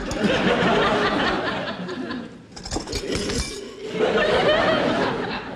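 Studio audience laughing in two waves, the second starting about four seconds in.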